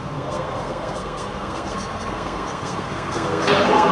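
Marker pen writing on a whiteboard, a run of short strokes.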